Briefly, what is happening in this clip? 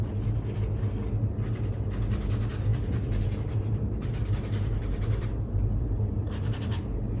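Paintbrush strokes dragging an ink wash across sketchbook paper: a soft, irregular brushing and scratching, repeated stroke after stroke, over a steady low hum.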